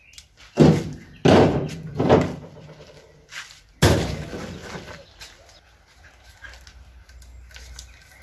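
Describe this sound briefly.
Handling noises as nylon trimmer line and a trimmer spool head are worked by hand.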